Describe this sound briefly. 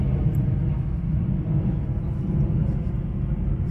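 Steady low rumble of outdoor background noise that flutters slightly, with no single clear event standing out.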